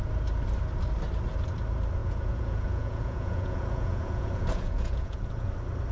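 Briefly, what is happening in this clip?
Semi truck running at highway speed: a steady low engine and road rumble.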